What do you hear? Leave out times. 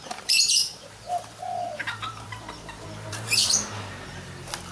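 Birds chirping.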